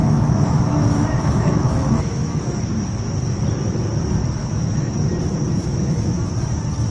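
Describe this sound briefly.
Steady high chirring of crickets in the field.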